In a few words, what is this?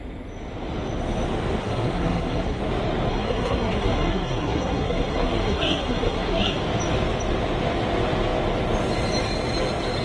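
diesel locomotive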